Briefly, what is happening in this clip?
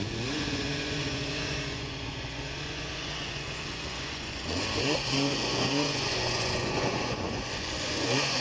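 Snowmobile engines running: a steady idle broken by throttle blips.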